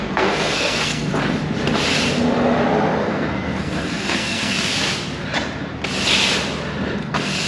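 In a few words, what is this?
broom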